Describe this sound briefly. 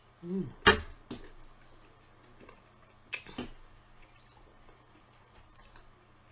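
A person chewing meatballs in sauce close to the microphone, with scattered wet mouth smacks and clicks.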